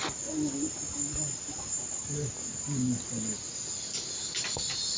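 Crickets chirring faintly and steadily in a continuous high-pitched trill, with a second, lower trill growing stronger near the end.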